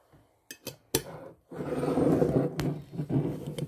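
Handling noise: a few light clicks, then from about two seconds in a loud, steady rubbing and rustling as the phone is moved about.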